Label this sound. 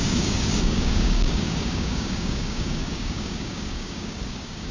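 rapids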